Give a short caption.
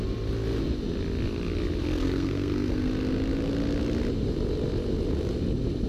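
Single-cylinder four-stroke dual-sport motorcycle engine running hard on a winding road, its revs rising and falling again and again through the bends and gear changes, over a heavy low rumble of wind on the bike-mounted microphone.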